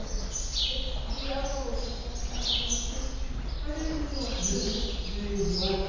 L-Mnajdra temple, Malta - sparrows under tent
L-Mnajdra temple, Malta, the place is covered by a big tent, which protects not only the temple against erosion, but also gives shelter to many sparrows.
(SD702, DPA4060)